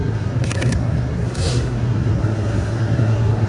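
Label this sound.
camera shutter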